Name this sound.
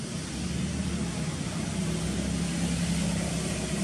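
engine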